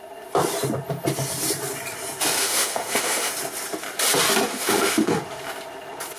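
Cardboard shoebox and tissue paper being handled: irregular rustling and crinkling of paper and cardboard, louder about four seconds in, with a sharp knock a little after five seconds, as of the lid closing.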